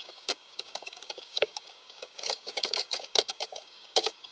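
Typing on a computer keyboard: quick, irregular keystroke clicks.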